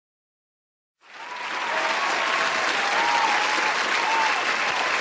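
Audience applause that fades in quickly about a second in and then holds steady.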